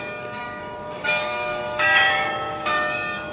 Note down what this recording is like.
Street recording in Amsterdam of the Zuiderkerkstoren church bells carillon playing a tune.